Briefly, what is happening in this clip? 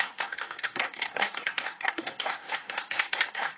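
A metal fork beating an egg in a ceramic bowl.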